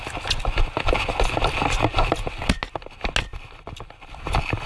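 Hoofbeats of a horse running on arena dirt, close up from a camera carried on the rider, as irregular sharp knocks over a low wind rumble. The knocks ease off briefly a little past halfway, then pick up again.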